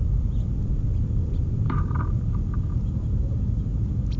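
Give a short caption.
A steady low rumble outdoors.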